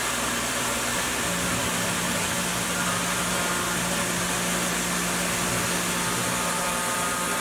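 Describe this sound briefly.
CNC milling machine's spindle and small end mill 3D-surfacing an aluminium part: a steady machining sound with several held tones over a hiss.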